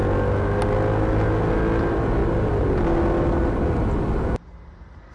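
Car engine under full-throttle acceleration, heard from inside the cabin; its pitch climbs, dips once about three seconds in, then climbs again. Near the end the engine sound cuts off abruptly, leaving a much quieter sound.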